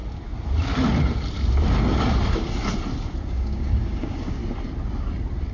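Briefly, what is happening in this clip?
Off-road vehicle engine running low with a steady rumble.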